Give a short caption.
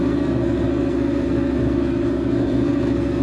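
Band saw running unloaded with no cut under way: a steady hum that holds one pitch throughout.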